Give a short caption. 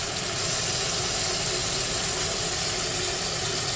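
Chicken frying in hot oil, an even, unchanging sizzle.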